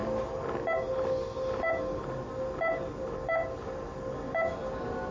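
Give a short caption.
Hospital heart monitor beeping with each heartbeat.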